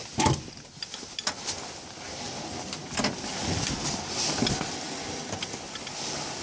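Steady rustling and scraping of handling noise on a phone's microphone, with a few sharp knocks, the loudest about half a second in.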